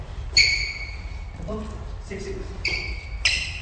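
Sports shoes squeaking sharply on a sports hall floor, three times: about half a second in, near three seconds and just before the end. Faint voices talk underneath.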